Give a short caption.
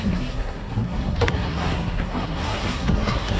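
Wind buffeting the microphone over the rush and slap of the sea along the hull of a small open fishing boat, with scattered short splashes.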